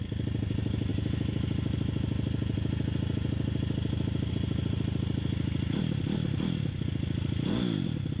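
Pit bike's 140 cc single-cylinder engine running just after starting on a newly fitted carburettor whose mixture is not yet tuned. It holds a steady idle, then gets a few short throttle blips from about five and a half seconds in, the biggest about seven and a half seconds in.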